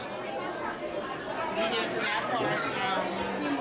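Background chatter: several people talking at once in a large indoor hall, no single voice clear.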